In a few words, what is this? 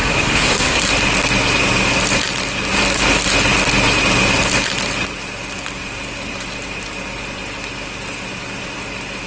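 fried food crust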